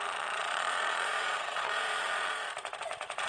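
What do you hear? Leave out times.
Bicycle wheel spokes flicking a cut plastic bottle held against them, making a loud, fast, continuous rattle meant to imitate a motorbike engine.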